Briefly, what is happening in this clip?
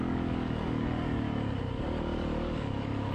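A 2018 Yamaha YZ450F's single-cylinder four-stroke engine ridden hard along a dirt trail.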